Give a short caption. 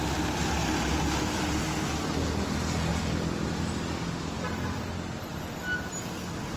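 Light trucks passing close on a wet road.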